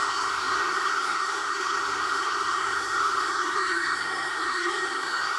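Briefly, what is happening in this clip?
Mini USB vacuum cleaner running as it vacuums a laptop keyboard: a steady whine over a rush of air.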